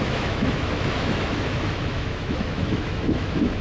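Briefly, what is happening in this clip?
Wind rushing over the microphone on a moving ferry's open deck, with the churn of the ferry's wake.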